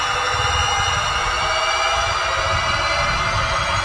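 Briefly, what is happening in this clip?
Background film score: a dense, steady drone of many slowly gliding, siren-like tones over a low rumble.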